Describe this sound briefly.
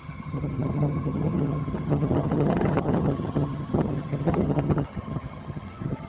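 Steady hum of a standing DB class 430 electric S-Bahn train's equipment.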